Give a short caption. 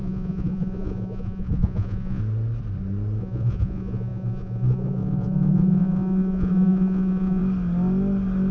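Car engine revving up and down again and again under throttle, as when a car is being drifted, with its pitch climbing and falling in repeated swings.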